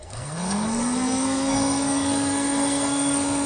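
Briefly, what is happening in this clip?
Heat gun blowing to shrink heat-shrink tubing over crimped connector pins.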